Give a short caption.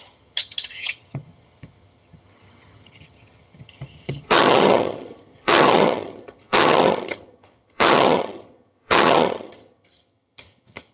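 Pistol shots.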